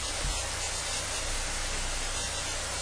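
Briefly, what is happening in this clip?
Steady hiss and static with a low hum underneath: the recording's own background noise, with no distinct event.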